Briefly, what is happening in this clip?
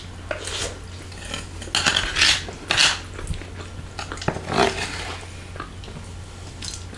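Close-miked chewing and crunching of mac and cheese, Flamin' Hot Cheetos and Doritos.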